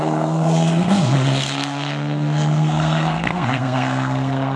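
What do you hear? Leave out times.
Mitsubishi Lancer Evolution rally car's turbocharged four-cylinder engine pulling hard at high revs.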